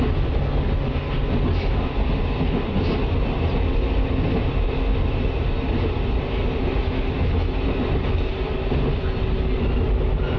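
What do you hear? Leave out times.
A local train running at speed on the San'in Line, heard from inside the carriage as a steady, deep rumble of wheels and running gear.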